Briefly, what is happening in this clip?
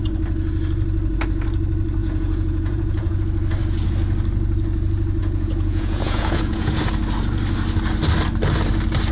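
Steady low mechanical hum, broken by sharp knocks and clacks as locker lids and hatch covers in a sailboat's cabin are opened and set down.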